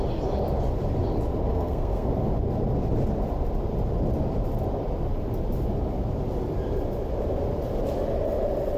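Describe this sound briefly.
Cabin sound of an MTR SP1900 electric multiple unit running underground.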